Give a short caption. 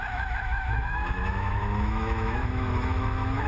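Opel Manta drift car with a BMW M3 engine swap, heard from a mount on the car's body: the engine revs rise and fall again and again through the corners.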